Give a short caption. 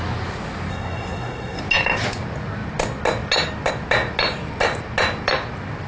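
Blacksmith's hand hammer striking hot iron on a steel anvil: a few faint metal clinks of tongs and tools.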